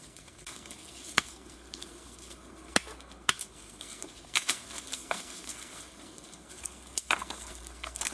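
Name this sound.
chopping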